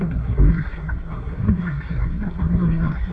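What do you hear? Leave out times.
Water sloshing and laundry tumbling in an LG washing machine drum, recorded from inside the drum, with a steady low rumble and irregular knocks.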